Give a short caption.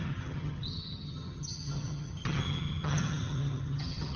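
Basketball bouncing a few times on an indoor court, with sneakers squeaking on the hardwood floor.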